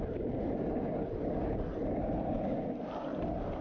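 Steady rumbling roar of skateboard wheels rolling over asphalt, mixed with wind buffeting a moving microphone. It cuts off abruptly just before the end.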